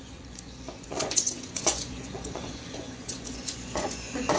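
Scattered light clicks and taps of small metal fishing tackle and pliers being handled on a wooden tabletop, a handful of separate clicks over a faint steady hum.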